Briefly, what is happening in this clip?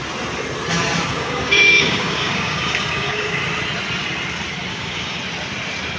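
Road traffic passing steadily.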